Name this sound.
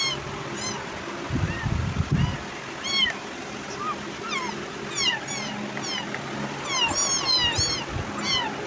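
kitten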